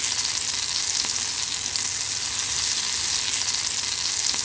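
Steady sizzling hiss from a gas grill cooking whole fish on a soaked cedar plank beside a smoking box of cherry wood chips, with a few faint crackles.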